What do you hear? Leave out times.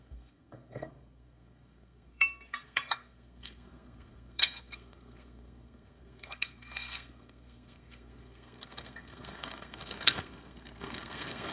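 Liquid poured into a plastic bag standing in a plastic tub.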